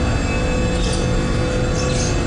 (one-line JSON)
{"title": "Carrer de les Eres, Masriudoms, Tarragona, Spain - Masriudoms Gathering of Elders & Birds", "date": "2017-10-23 15:30:00", "description": "Recorded on a pair of DPA 4060s and a Marantz PMD661", "latitude": "41.02", "longitude": "0.88", "altitude": "200", "timezone": "Europe/Madrid"}